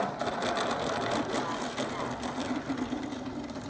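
Small O.S. methanol nitro glow engine of an RC plane running steadily at low throttle while the plane taxis.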